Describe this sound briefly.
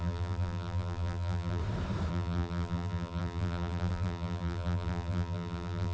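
Kinki Sharyo light rail car running at a steady speed, heard from inside the car: a loud, even low rumble of the wheels on the track with a thin steady tone above it.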